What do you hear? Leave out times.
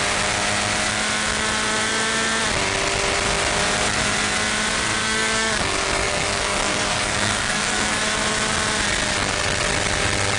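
Formula F1600 race car engine at racing speed, heard onboard.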